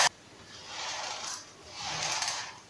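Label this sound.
pasta pouring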